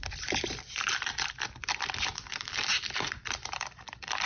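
Foil wrapper of a Magic: The Gathering collector booster pack crinkling and tearing as fingers work it open, in irregular crackles and rustles with a louder crackle about three seconds in.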